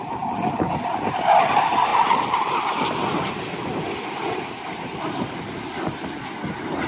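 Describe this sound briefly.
Distant jet aircraft noise swelling overhead, mixed with wind buffeting the microphone and waves lapping.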